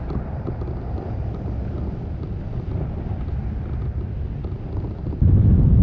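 Wind rushing over the microphone of an action camera on a soaring hang glider: a steady, softer rush at first, then a sudden jump to heavy low wind buffeting about five seconds in, when the sound switches to the camera mounted behind the pilot.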